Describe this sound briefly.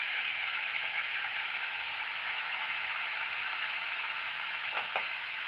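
Whole chicken sizzling in hot oil and pan juices in a stainless steel skillet as it is turned.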